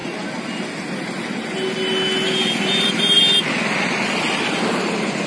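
Steady outdoor traffic noise, with a horn sounding near the middle: one longer blast followed by two short ones.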